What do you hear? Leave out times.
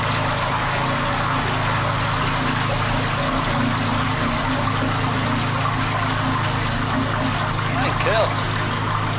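Drain-jetting unit's engine running steadily while it drives a high-pressure water jet through a just-cleared manhole outlet.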